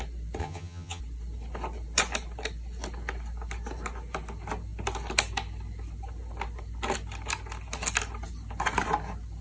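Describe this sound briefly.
Thin clear plastic packaging tray crinkling and clicking in irregular bursts as a headset is worked free of it by hand, over a steady low hum.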